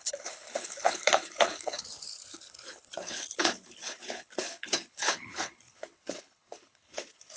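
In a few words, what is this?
food mixing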